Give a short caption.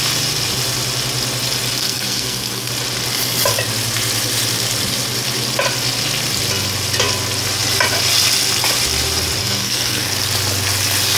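Pieces of ribbon fish sizzling steadily in oil in a cast-iron skillet, with occasional sharp clicks and pops as a metal spatula scrapes and turns them.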